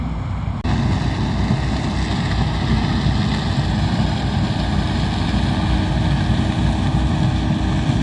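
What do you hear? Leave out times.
Massey Ferguson combine harvester running steadily while harvesting dry maize, its engine and threshing noise heavy in the low end.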